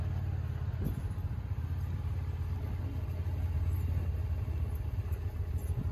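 Utility vehicle (side-by-side) engine running as it drives slowly over pasture: a steady low rumble.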